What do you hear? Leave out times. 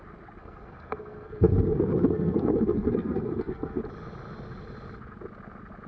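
Scuba diver breathing through a regulator, heard underwater.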